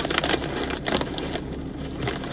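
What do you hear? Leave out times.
Close-up mouth sounds of someone chewing a crunchy snack.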